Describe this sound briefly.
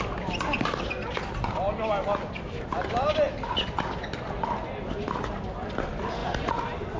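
Pickleball doubles rally: paddles striking a hard plastic ball in an irregular run of sharp pops.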